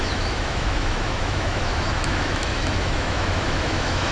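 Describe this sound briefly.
Steady hum of traffic on a nearby road filling the forest ambience, with a few short, high bird chirps and faint ticks over it.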